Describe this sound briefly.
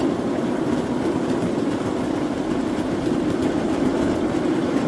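Miniature ride-on locomotive running steadily along small-gauge track, its running noise and the wheels on the rails mixed into one even sound.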